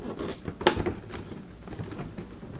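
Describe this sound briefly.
Irregular clicks, taps and rustles of hands working at a small cardboard box and its packaging to get it open.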